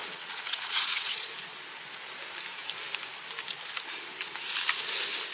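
Steady high-pitched chorus of insects, with a few faint scrapes and rustles of hands scooping soil from a bucket and pressing it around a pineapple sucker in leaf litter.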